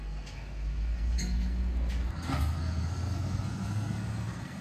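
Truck engine running and pulling away, its pitch rising twice as it accelerates.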